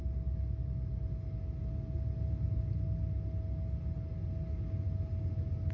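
Airliner cabin noise while the jet taxis on the ground: a loud, steady low rumble from the engines and rolling gear, with a constant whine running through it.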